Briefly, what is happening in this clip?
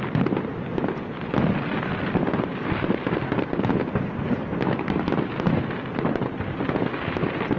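Fireworks bursting in a rapid, unbroken barrage, many bangs in quick succession overlapping one another.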